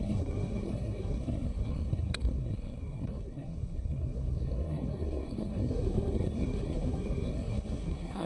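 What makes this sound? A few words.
wind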